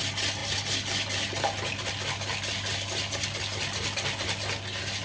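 A flexible whisk beating eggs, sugar and cornstarch in a plastic microwave pitcher: quick, steady swishing and scraping strokes against the pitcher's wall.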